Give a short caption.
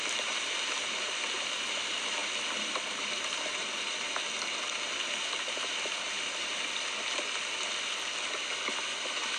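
Steady rain falling: an even hiss with scattered faint drop ticks.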